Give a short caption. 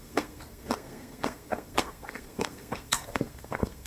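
Close-miked biting and chewing of a crunchy-coated strawberry ice cream bar.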